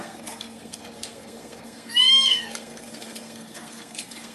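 Kitten meowing twice: one call about two seconds in and a second right at the end, each rising then falling in pitch.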